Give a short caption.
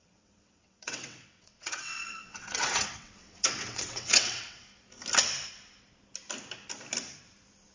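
Pioneer CT-W630R cassette deck's transport keys and tape mechanism: a series of sharp clicks and clunks as the deck II stop/eject key is worked and its cassette door springs open.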